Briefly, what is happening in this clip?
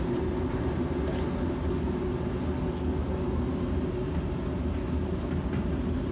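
Evcon (Coleman) 80% low-NOx gas furnace running: a steady low rumble with a faint steady hum under it. A few faint clicks come through it.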